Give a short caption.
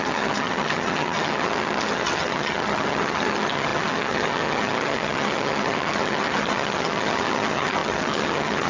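Miniature schnauzer lapping and chewing wet, mushy raw food from a stainless steel bowl: steady wet slurping with many small scattered clicks, over a constant hum.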